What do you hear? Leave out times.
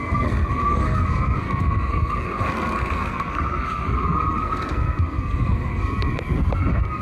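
Wind buffeting the microphone.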